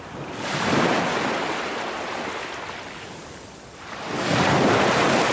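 Ocean surf breaking on a sandy beach: two waves surge and wash in, one about half a second in and another about four and a half seconds in, each swelling and then fading.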